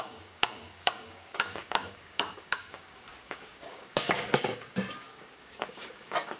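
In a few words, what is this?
hammer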